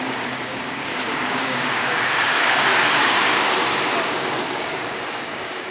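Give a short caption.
A vehicle passing on wet asphalt.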